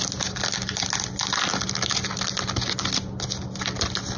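Foil wrapper of a trading-card pack crinkling and tearing as it is ripped open and pulled apart by hand: a quick run of crackles, thick at first and thinning out toward the end.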